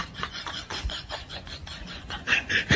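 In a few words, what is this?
laughter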